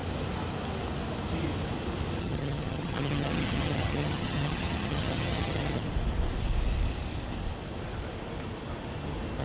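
Street traffic noise, with a motor vehicle passing in the middle, its engine rising and falling in pitch and loudest about six seconds in.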